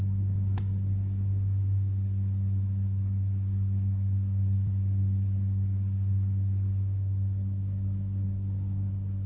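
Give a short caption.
A steady low hum.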